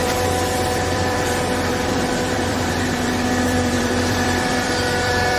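Vertical hydraulic baler's electric motor and hydraulic pump running with a steady hum. A lower tone joins about two seconds in and fades shortly before the end.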